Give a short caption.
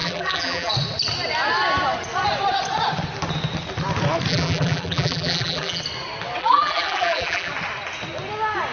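Indoor basketball game on a hardwood court: a basketball dribbling, sneakers squeaking in short high chirps, and players and coaches calling out, all echoing in a large gym.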